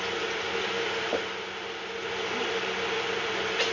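Steady machinery hum of a ship's interior, with two held tones over a constant noise. A single knock comes about a third of the way in.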